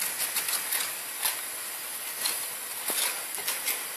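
Irregular crackling ticks over a steady hiss: crepes frying in hot pans, with the foil wrapper of a block of butter crinkling as the butter is rubbed over a crepe.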